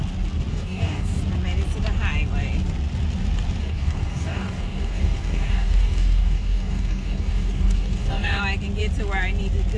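Steady low rumble of a car's engine and tyres heard from inside the cabin while driving at highway speed. Short snatches of a voice come through, most clearly near the end.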